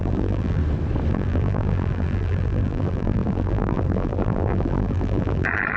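Boat motor running steadily under way, with wind buffeting the microphone. A brief burst of hiss comes near the end.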